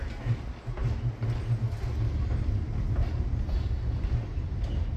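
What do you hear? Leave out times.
Train car rolling along the track, heard from aboard: a steady low rumble with faint clicks.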